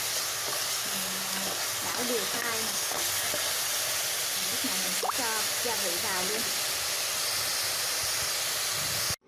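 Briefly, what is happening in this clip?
Pork pieces and minced garlic frying in hot oil in a pot.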